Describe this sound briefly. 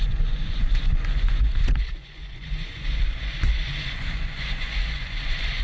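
Wooden horn sled running fast downhill over packed snow.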